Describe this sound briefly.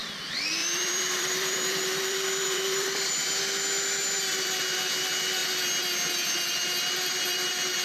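Handheld rotary tool spinning up and running with a steady high whine as it sands through the red paint on a plastic motorcycle flyscreen to give it a worn patina.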